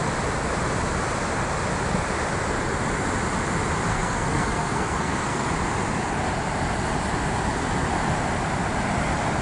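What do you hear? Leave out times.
Floodwater from an overflowing dam rushing and churning over a rocky ledge: a steady, even rush of water noise.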